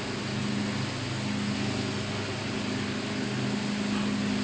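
Steady low machine hum over an even hiss, the sound of the refrigeration and ventilation equipment around a chilled fish display.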